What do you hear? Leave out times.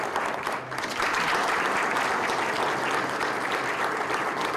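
Audience applauding steadily.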